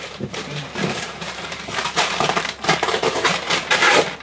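Postal packaging being pulled and crumpled off a cardboard box: irregular rustling and tearing noises, with several louder bursts in the second half.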